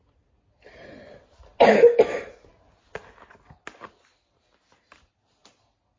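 A person coughing, two quick loud coughs about one and a half seconds in after a short breath in. Afterwards a few light clicks of plastic-coated playing cards being laid down on a pile.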